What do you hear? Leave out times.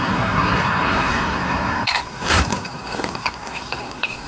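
Wooden dowel legs of a camp burner stand being handled, clicking and knocking against each other.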